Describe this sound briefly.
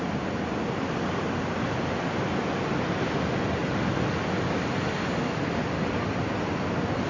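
Ocean surf: large waves breaking and washing in a steady, unbroken roar of noise.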